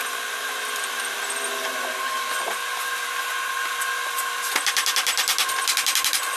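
Mallet blows on an oak chair frame, two quick runs of rapid knocks near the end, shocking the old hide-glue joints apart. A steady hum runs underneath.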